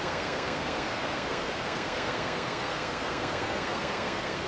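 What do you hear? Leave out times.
Steady rushing noise of the Taughannock Falls waterfall.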